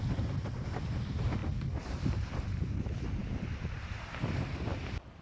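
Wind buffeting the microphone and water rushing under a windsurf board planing across choppy water, with irregular thumps as the board hits the chop. The sound drops off suddenly near the end.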